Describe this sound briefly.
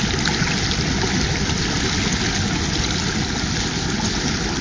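Shallow forest stream rushing over stones, a steady hiss of flowing water.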